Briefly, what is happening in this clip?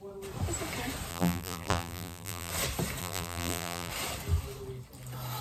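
Tissue paper rustling and crinkling as it is pulled out of a cardboard gift box, in quick irregular crackles.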